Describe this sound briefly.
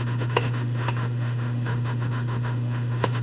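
Pencil shading on paper: faint scratchy strokes as a petal is coloured in, with a few light ticks, over a steady low hum.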